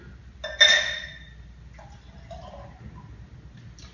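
A single glass-on-glass clink with a brief ring about a second in, then beer from a glass growler pouring faintly into a pint glass.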